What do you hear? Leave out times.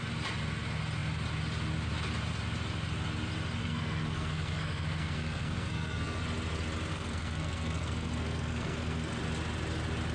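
Riding lawn mower's engine running steadily as the mower is driven along.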